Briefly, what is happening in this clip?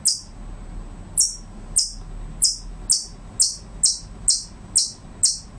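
Pet squirrel giving a short, high, bird-like chirp over and over.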